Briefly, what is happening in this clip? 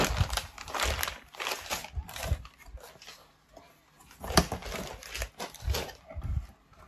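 Plastic wrap crinkling and corrugated cardboard packaging being handled as a wrapped laptop is lifted out of its box, with irregular rustling and scattered knocks and scrapes of cardboard.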